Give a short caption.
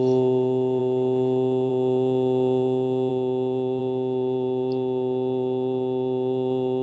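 A man's low, steady closed-mouth hum, the long 'mmm' of a chanted Om, held on one pitch and slowly fading.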